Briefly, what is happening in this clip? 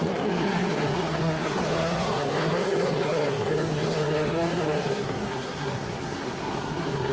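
Engines of several demolition derby pickup trucks revving hard, their pitch rising and falling again and again, with metal crunching as the trucks ram one another.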